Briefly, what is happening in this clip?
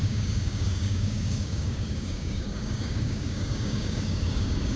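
Double-stack intermodal freight train of well cars loaded with containers rolling past, the wheels running steadily on the rails.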